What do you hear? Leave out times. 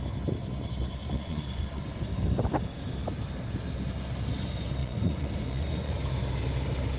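Sikorsky S-64 Skycrane twin-turbine heavy-lift helicopter approaching, its rotor and engine sound a steady low hum that grows gradually louder as it comes closer overhead.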